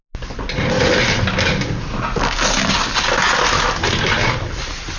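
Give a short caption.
Wet paint protection film being handled and stretched over a car bumper: plastic crackling and rubbing.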